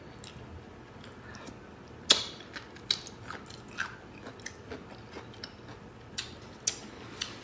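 A crisp bite into a kosher dill pickle spear about two and a half seconds in, the loudest sound, followed by close-up chewing with a string of sharp crunches.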